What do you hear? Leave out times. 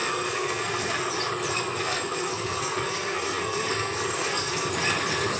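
Fabric checking machine running steadily as cloth is drawn through it past a wheeled metre counter: a continuous mechanical running noise with a constant hum.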